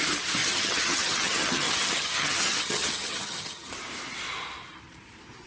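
Bubble wrap crinkling and crackling as it is pulled and peeled off a plastic-bagged comic book by hand, a busy run of small crackles that fades away in the last second or two.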